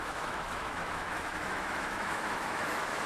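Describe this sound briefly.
Steady city street traffic: cars passing with continuous tyre and engine noise.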